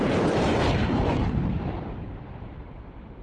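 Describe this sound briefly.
Single-engine F-16 fighter jet flying past.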